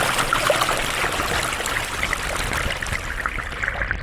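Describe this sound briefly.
Small rocky stream trickling and splashing. It is first heard through microphones just above the water as a full, bright hiss.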